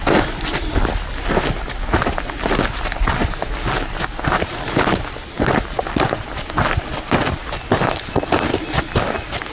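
Footsteps of one person walking on a dirt and gravel track, each step a short crunch.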